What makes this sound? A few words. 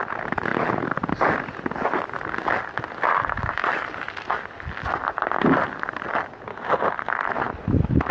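footsteps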